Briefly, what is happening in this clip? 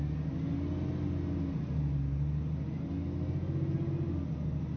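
Bus engine and drivetrain heard from inside the passenger saloon, pulling hard.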